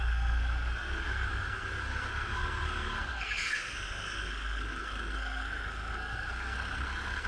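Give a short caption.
Racing kart heard from onboard.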